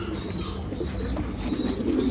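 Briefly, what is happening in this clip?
Saddle fantail pigeons cooing over and over in low, rolling coos.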